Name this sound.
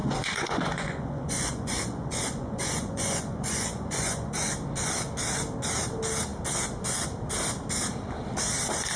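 spray can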